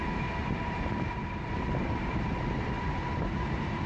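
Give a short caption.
Traffic and tyre noise echoing inside a motorway tunnel while driving through it: a steady low rumble.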